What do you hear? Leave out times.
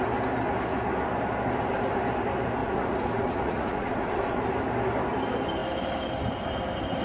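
British Rail diesel-electric locomotive engines running steadily at idle.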